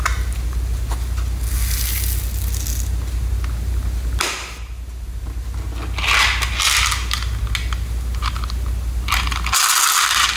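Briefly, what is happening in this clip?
Plastic slime containers being handled over a glass tray of beads and sequins: scattered clicks and knocks with short scraping, crinkling noises.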